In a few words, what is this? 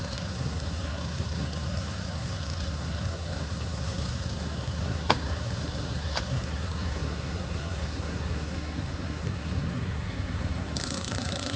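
engine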